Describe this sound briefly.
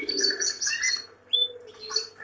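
Domestic canaries in cages giving short, scattered chirps and calls, some of them quick rising notes, with brief pauses between them.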